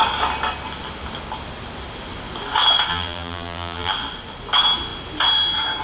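Steel sword blades clashing, about five ringing clangs: one at the start, one near the middle, then three in quick succession. It is a sword-duel recording taken from a movie, played through a lightsaber's small built-in speaker as its lockup sound.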